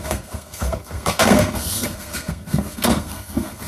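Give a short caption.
Cardboard shipping box being handled and opened: flaps pulled back, with a string of scrapes and knocks of cardboard.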